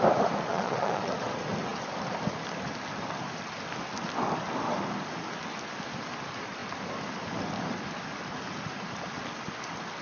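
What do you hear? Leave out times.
Steady rain falling, with rumbles of thunder rolling through.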